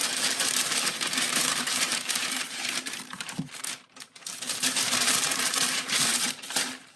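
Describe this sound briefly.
A white paper envelope being pried and torn open and its contents slid out: continuous paper crinkling and rustling, with a few short pauses.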